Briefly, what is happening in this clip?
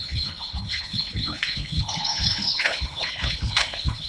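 Outdoor background of high chirping.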